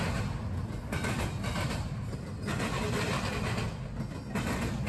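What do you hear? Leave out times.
Double-stack intermodal train's well cars rolling past: a steady low rumble of steel wheels on rail, broken by recurring clattering clacks as the wheel sets pass over the rail.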